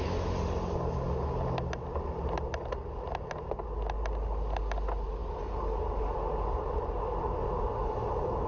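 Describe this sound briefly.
Steady road and wind noise from a moving vehicle during a ride.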